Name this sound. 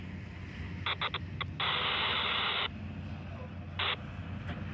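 radio, truck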